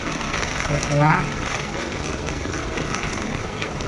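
Clear plastic food wrapper crinkling faintly as it is handled, a fine run of small crackles with a few sharper clicks near the end. A short vocal sound comes about a second in.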